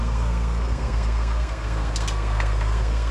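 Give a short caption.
LKT 81 Turbo skidder's diesel engine idling while steel chain clinks against the logs.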